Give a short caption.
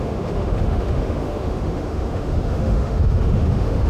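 Triple outboard engines of a center-console boat running steadily, with wind buffeting the microphone and waves breaking.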